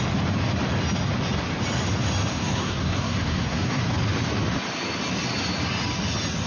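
Freight train of railway tank cars rolling past: a steady, loud noise of steel wheels running on the rails.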